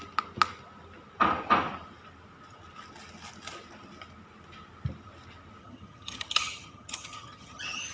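Metal fork and spoon clinking against a plate while eating: three quick clinks about half a second apart right at the start, two louder scraping sounds about one and a half seconds in, and a few more clinks and scrapes near the end.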